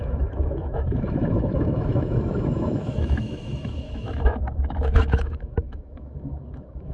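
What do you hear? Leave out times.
Scuba diver breathing through a regulator underwater.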